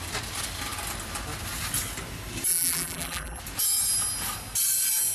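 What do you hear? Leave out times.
Heavy-load freight cars rolling slowly past on multi-axle trucks, wheels squealing on and off over a steady low rumble.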